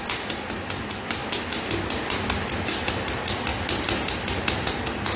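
Fingertips tapping firmly on the skin under the jaw and chin: a rapid, even run of light pats, about five a second.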